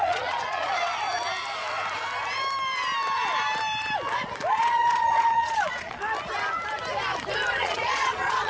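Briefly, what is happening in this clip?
Spectators on the sideline yelling and cheering during a youth football play, many voices overlapping.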